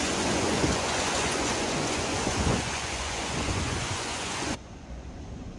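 Hurricane-force wind and driving rain: a steady, loud rushing with small gusts. About four and a half seconds in it drops suddenly to a much quieter, duller rush.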